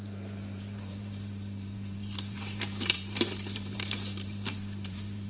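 Steady low electrical hum, with a few faint scattered clicks and rustles in the middle.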